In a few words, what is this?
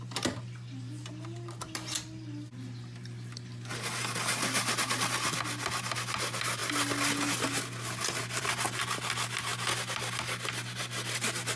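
toothbrush scrubbing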